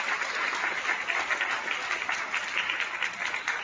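Audience applauding: many hands clapping at once, a steady dense patter that holds through the whole stretch.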